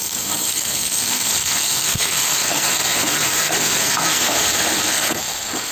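Chopped pirandai stems sizzling as they fry in hot oil with shallots, garlic and dried red chillies, stirred with a spatula that scrapes faintly against the pan. The sizzle steps down a little about five seconds in.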